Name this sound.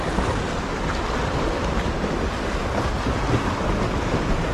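sea waves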